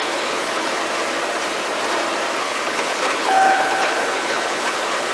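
Steady background noise of a station recording between announcements. About three seconds in, a single held tone sounds for about a second.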